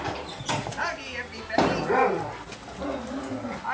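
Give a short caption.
Several dogs barking in short bursts.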